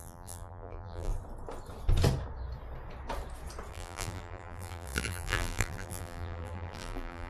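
Front door being handled and opened: a series of clicks and knocks from the knob, lock and door. The loudest knock comes about two seconds in, followed by several sharp clicks.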